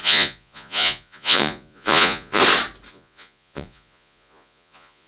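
Cordless drill driving a screw up through a timber stud into the ceiling in about five short bursts, the screw biting securely into a timber batten hidden behind the ceiling lining. A single sharp click about three and a half seconds in.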